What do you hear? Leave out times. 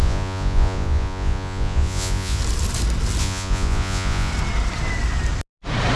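Engine and road noise in the open back of a moving songthaew pickup-truck taxi: a steady low rumble.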